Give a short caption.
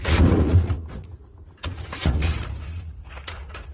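A heavy fridge being set down off a steel hand truck.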